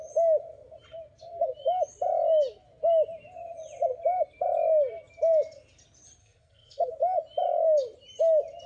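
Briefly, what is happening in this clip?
Spotted dove cooing in repeated phrases of short, rolling coos, with brief pauses between them.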